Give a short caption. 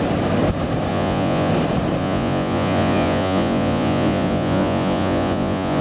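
Ocean surf breaking and washing through shallow water, a steady, loud rush of water.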